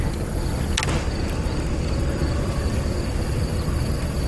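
Crickets chirring steadily in the background over a low steady rumble, with a single sharp click about a second in.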